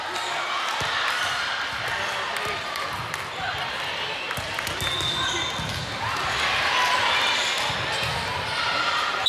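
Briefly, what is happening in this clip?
Chatter echoing in a large gym during a volleyball rally, with the thuds of the ball being hit and shoes squeaking on the court.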